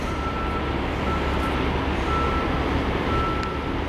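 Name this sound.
reversing alarm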